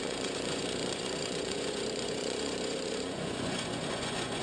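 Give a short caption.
A racing Stoxkart's engine heard from inside the cockpit, holding a steady, hard-working note along the straights and dropping away into a rougher sound through each bend.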